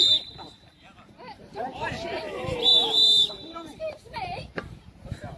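Referee's whistle blown twice: a double blast just after the start and a shorter double blast about two and a half seconds in, each a steady shrill tone. Voices call out on the pitch between the blasts.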